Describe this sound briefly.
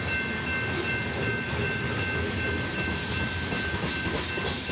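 Freight cars of a BNSF train rolling steadily through a grade crossing, wheels clicking rapidly over the rail joints. Steady high ringing tones run through it, likely the crossing signal's warning bell.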